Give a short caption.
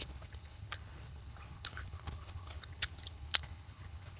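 Close-up chewing and crunching of cooked sea snail meat, with many sharp clicks and three longer, softer rushing sounds between them.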